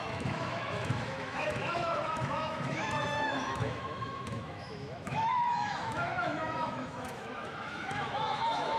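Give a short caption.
Basketball bouncing on a hardwood gym floor during a game, amid the overlapping voices of players and spectators calling out.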